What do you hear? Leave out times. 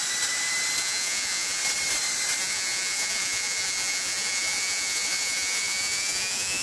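Electric ducted fan with a 3D-printed seven-blade rotor and a Scorpion 2221-6 brushless motor spinning up to half throttle.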